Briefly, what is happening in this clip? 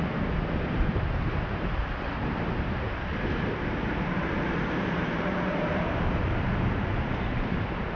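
Wind rumbling on an action camera's microphone during a bicycle ride, over steady tyre, road and city-traffic noise.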